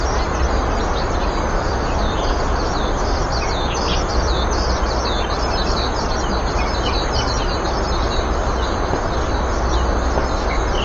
太麻里鄉金崙林道, Taitung County - Facing the village
Stream sound, Beside the river embankment, Facing the village, Insect cry, Bird cry, Shotgun sound, Dog barking, Chicken crowing
Taitung County, Taimali Township, 金崙林道, April 2018